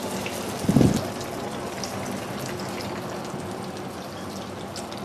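Dry-aged sea bass frying skin side down in oil in a small pan: a faint, steady sizzle with small crackles. A brief low thump about a second in.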